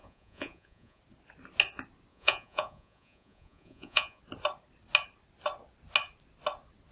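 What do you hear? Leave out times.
Relay in a car alarm remote-control unit clicking faintly as it pulses the turn-signal (flasher) outputs.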